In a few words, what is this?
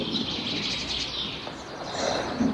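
aerosol spray can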